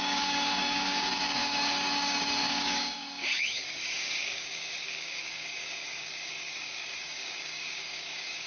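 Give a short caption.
An angle grinder and a cordless drill run together.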